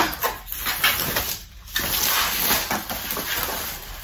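Rustling of wallpaper sheets laid over the floor, with light knocks and scrapes as a stretched canvas is lifted and shifted on them.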